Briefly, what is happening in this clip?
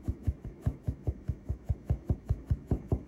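Flour being sifted through a fine metal mesh sieve.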